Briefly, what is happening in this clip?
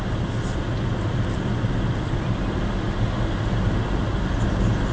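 A car driving at steady speed.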